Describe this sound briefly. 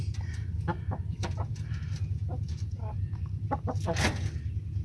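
Chickens clucking, with short sharp calls here and there.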